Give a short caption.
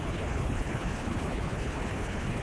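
Glacial meltwater river rushing over boulders: a steady, even noise of white water.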